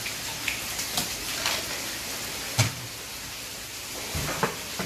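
Water splashing and dripping as a live olive flounder is scooped out of a fish tank with a hand net. Scattered short slaps and knocks come through, the loudest a little before halfway and a few more close together near the end.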